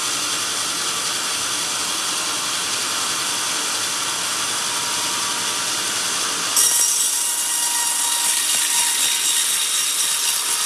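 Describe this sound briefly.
Large band sawmill's blade running and cutting lengthwise through a coconut palm log: a steady sawing hiss with several steady high tones.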